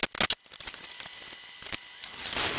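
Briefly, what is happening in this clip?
A mallet knocking a glued wooden leg onto a bed side panel.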